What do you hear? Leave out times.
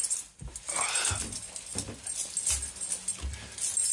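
Footsteps walking across a carpeted floor, with keys or tools jangling.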